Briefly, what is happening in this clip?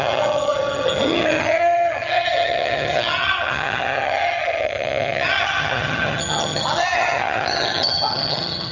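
A basketball being dribbled on a wooden indoor court, with repeated sharp bounces, mixed with players' voices calling out during play, echoing in a large sports hall.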